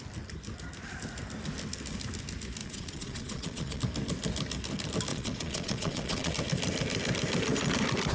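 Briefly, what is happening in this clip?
A quadruped robot dog walking over grass and pine litter: rapid, closely spaced clicking and rustling footfalls that grow louder as it comes closer.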